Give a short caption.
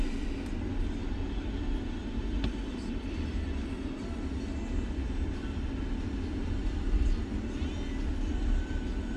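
A car driving along, a steady low rumble of road and engine noise.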